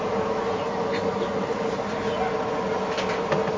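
A steady buzzing hum held on a single unchanging pitch.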